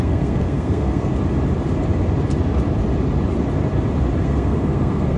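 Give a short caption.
Steady cabin noise inside a jet airliner, the engines and rushing air making an even low hum with no changes, as the plane begins its approach.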